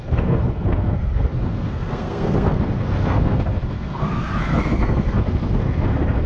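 Wind buffeting the microphone with the rumble of an Intamin inverted roller coaster train running through its track at speed. A few short rising and falling squeals come about four to five seconds in.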